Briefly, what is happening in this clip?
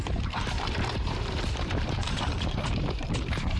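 Mountain bike riding fast down a rough dirt forest track: a heavy, continuous rumble of tyres and buffeting at the camera, with the bike rattling and clattering in quick irregular knocks over the bumps.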